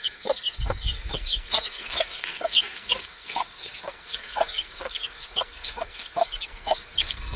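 Newly hatched chicks peeping nonstop in quick, high, falling notes, with their mother hen giving short low clucks about once or twice a second.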